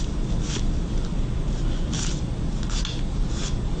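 A lint brush swept over suit-jacket fabric at the shoulder in a series of short, hissy brushing strokes, close to the microphone.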